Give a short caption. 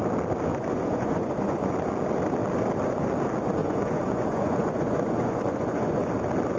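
Onboard sound of a soapbox cart coasting fast downhill: a steady, loud rushing roar of its wheels on rough asphalt mixed with wind, with no engine.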